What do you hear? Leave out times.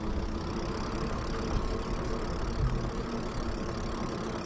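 Riding noise on an electric bike: wind rumbling on the microphone and tyres on a concrete path, with a faint steady whine from the electric motor.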